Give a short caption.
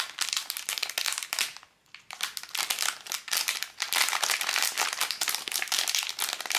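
Plastic blind-bag packaging crinkling as it is handled and opened, in rapid bursts.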